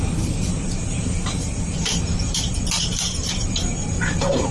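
A few light, irregular clicks and clinks over a low steady hum, most of them in the second half.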